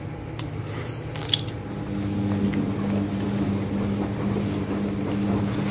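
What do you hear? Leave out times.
Metal spoon and fork clinking now and then against plates and a small sauce bowl while eating, a few sharp clinks spread out, over a steady low hum.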